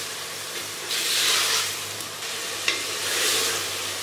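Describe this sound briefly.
Beef pieces and ginger-garlic paste sizzling in hot oil in an aluminium pressure cooker while a wooden spoon stirs them.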